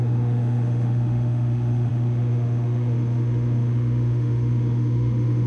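Hommer 20-litre, 700-watt microwave oven running mid-cycle: a steady low hum with a faint even hiss.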